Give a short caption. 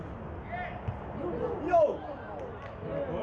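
Players' voices shouting and calling to each other across an outdoor football pitch.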